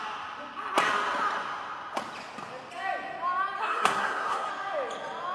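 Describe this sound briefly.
Badminton racket strikes on a shuttlecock during a fast rally.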